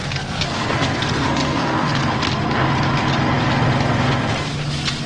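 Stone-crushing and grading plant at work: a machine runs with a steady hum while broken stone rattles and clatters continuously along steel chutes.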